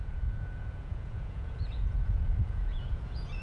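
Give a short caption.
A golf club striking a ball off the fairway turf.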